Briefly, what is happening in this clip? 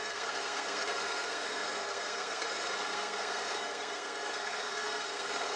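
Milling machine spindle running steadily with a 5 mm drill bit cutting a clearance hole through a metal part, a constant hum and whine from the machine.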